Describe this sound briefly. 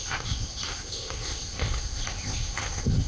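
Insects chirping steadily in a single high tone.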